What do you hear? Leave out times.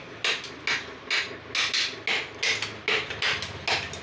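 Small Jakarta-made hatchet (kampak) striking the hard shell of a mature coconut again and again to knock it off the meat.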